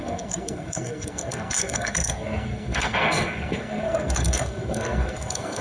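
Irregular small metal clicks and clinks of parts being handled at the governor end of a Cummins PT fuel pump, the loudest few near the middle.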